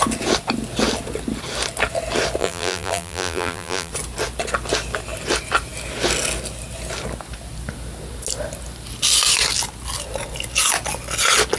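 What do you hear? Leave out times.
A person biting and chewing crisp apple slices close to a microphone, making a run of crunches.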